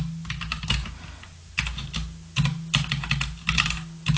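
Typing on a computer keyboard: irregular runs of keystrokes, with a steady low hum underneath.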